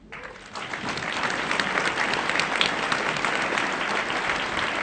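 Audience applauding, starting just after a brief hush and swelling over the first second to a steady clapping.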